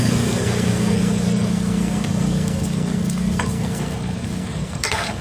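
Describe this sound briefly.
Luffa and pork sizzling and simmering in broth in a wok, a steady frying hiss.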